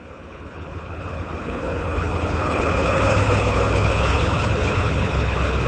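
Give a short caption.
DD51 twin-engine diesel-hydraulic locomotive approaching at close range.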